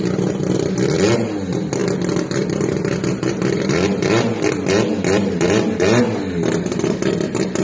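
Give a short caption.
Mazda rotary engine of a drag car running while parked, with a few short revs spread through and frequent sharp crackles.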